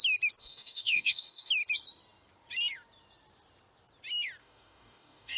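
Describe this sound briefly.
A flock of Eurasian tree sparrows chirping, in bursts of rapid, high chirps and short trills separated by brief pauses.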